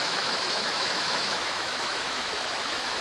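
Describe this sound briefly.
Mountain stream running over rocks, a steady rushing of water.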